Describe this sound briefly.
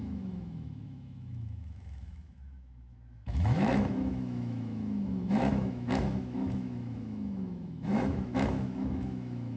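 Jeep Grand Cherokee exhaust through an aftermarket MagnaFlow muffler.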